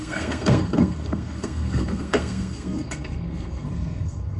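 Cable bundle of thick power wire being pulled through holes in a plastic floor board, with handling rustle and a few sharp knocks, the loudest about a second in.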